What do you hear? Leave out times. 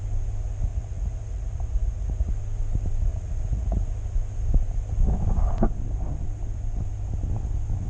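Steady low hum with faint higher tones over it, broken by irregular soft knocks and clicks, muffled as heard by a camera submerged in an aquarium.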